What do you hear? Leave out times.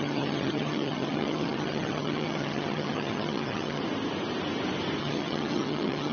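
Baltic Sea surf: small waves breaking and washing up a sandy beach in a steady rush of foam that swells and eases a little.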